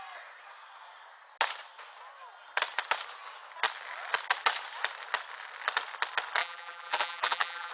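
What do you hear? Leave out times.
Fireworks bursting overhead.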